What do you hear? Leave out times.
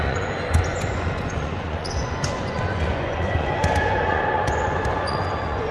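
Basketball scrimmage on an indoor court: the ball thuds on the floor and short high squeaks sound over the hall's steady din.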